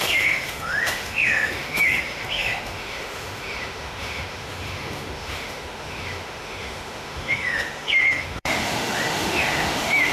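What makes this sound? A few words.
bird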